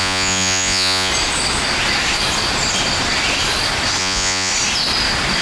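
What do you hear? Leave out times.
Woodland ambience: an insect's steady high-pitched trill runs throughout, with a few short bird chirps and calls scattered over a soft background hiss.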